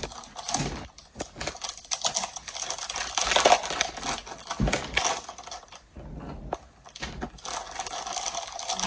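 Clear plastic packaging bag crinkling and rustling as it is handled and opened, with many irregular small crackles and clicks.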